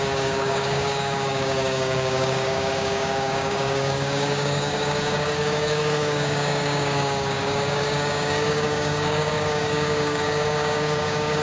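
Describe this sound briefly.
Random orbital sander running steadily with a Blue-Job polishing cloth, polishing burned-on plastic bag off a chrome motorcycle exhaust pipe. Its motor gives a steady whine that wavers slightly in pitch.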